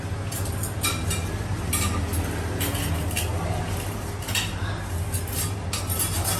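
A small hand tool scraping dried grout residue off glazed ceramic wall tiles: a string of short, irregular scrapes and clinks against the tile face, over a steady low hum.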